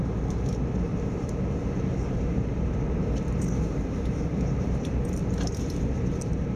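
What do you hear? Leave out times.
Steady rumble and rush of an Electrostar electric multiple unit running at speed, heard from inside the carriage, with a few sharp clicks along the way.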